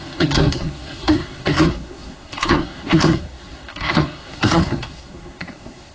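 Hydraulic jack being pumped by hand, its handle and mechanism clicking in repeated strokes about once a second, lifting a tractor's hydraulic belly pump up into position.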